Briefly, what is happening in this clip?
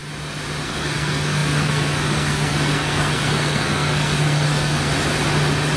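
A ferry's engine machinery running with a steady low hum over a wash of mechanical noise.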